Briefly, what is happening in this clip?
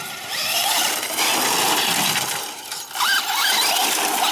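Traxxas Slash RC short-course truck with its brushless electric motor, driven hard on loose dirt and gravel. The motor whine rises and falls in repeated bursts of throttle, and the tyres crunch and spray the dirt, loudest in a few surges.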